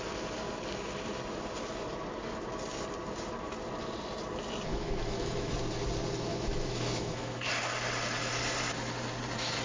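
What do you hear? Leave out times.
Food frying in a pan, sizzling, with a utensil stirring and clinking against it.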